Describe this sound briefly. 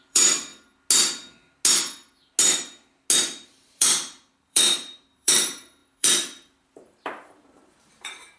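A steel shaft is hammered into a cast flywheel hub.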